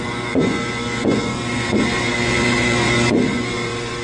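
Knocks on the steel side of a horizontal cement silo pod, five in all at uneven spacing, each with a hollow ringing echo that shows the pod is nearly empty. A steady mechanical hum runs underneath.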